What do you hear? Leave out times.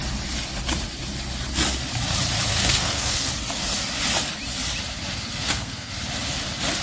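Dry grass leaves rustling and crackling as they are cut and handled, with many short crisp snaps and a low steady hum underneath.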